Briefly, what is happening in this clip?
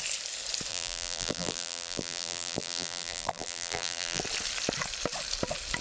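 Raw rice spooned into hot oil in an aluminium pot, sizzling and hissing loudly the moment it hits the oil, with a wooden spoon scraping the rice out of an enamel bowl.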